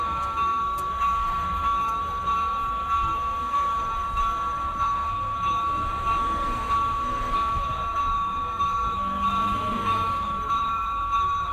Train bar at Altea, Hiszpania - (28) BI Train passing
Binaural recording while barrier dropped, waiting for the train to pass.
Zoom H2n, Soundman OKM